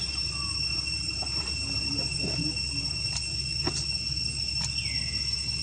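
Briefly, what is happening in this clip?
Steady high drone of insects, two constant high tones, over a low steady rumble.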